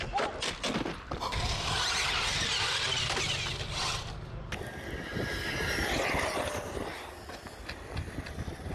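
Radio-controlled cars crashing and running: a quick run of clattering knocks as a car tumbles, then scraping and squealing, and a motor whine that rises and falls near the middle.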